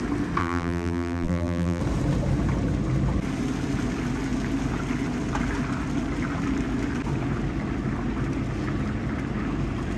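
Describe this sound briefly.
Hot oil sizzling and bubbling loudly in a large kazan as pieces of food deep-fry.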